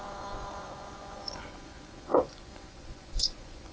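Two faint, brief clicks in a quiet room: a low knock a little over two seconds in and a short high tick about a second later, over a faint steady hum in the first second and a half.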